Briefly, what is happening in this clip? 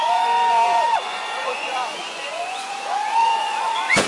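Festival fireworks structure burning with a continuous fizzing crackle of sparks, under loud crowd shouting and cheering.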